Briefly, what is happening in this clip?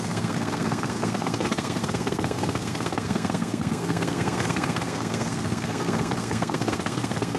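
Steady low engine drone with an even hiss over it, from the motor vehicles following the bike race.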